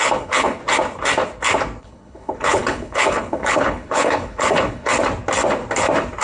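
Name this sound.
ratchet wrench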